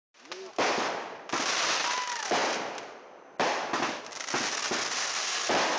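Aerial fireworks going off: about six sharp bangs, roughly a second apart, with a dense crackling hiss of burning sparks between them. The bangs start about half a second in.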